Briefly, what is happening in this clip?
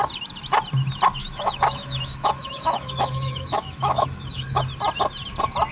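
Domestic chicks peeping nonstop in quick, high, falling cheeps while they peck at rice grains, with a hen's clucking underneath.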